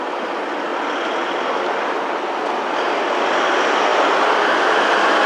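Steady rushing noise of an approaching vehicle, growing slowly louder over the last few seconds.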